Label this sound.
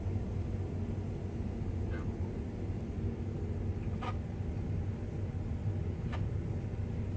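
vehicle engine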